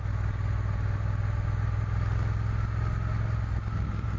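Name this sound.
motorcycle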